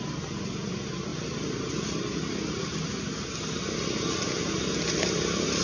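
A steady engine drone, like a motor vehicle running out of sight, slowly growing louder toward the end.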